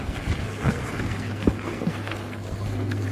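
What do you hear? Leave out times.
Off-road electric scooter rolling slowly along a gravel track, its tyres and footsteps crunching on the gravel in scattered short crunches, over a low steady hum.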